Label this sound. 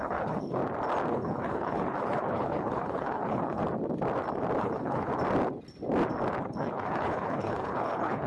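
road noise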